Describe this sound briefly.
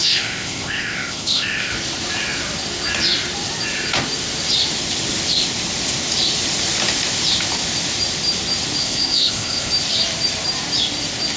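Birds calling: many short, high chirps repeated throughout over a steady background hiss.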